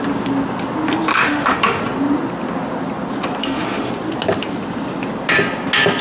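Irregular light metallic clicks and taps as a screwdriver and wires are worked into an air compressor's pressure switch box, a cluster near the start and a few more toward the end.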